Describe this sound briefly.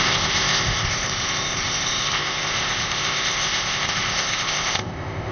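Robotic MIG welding.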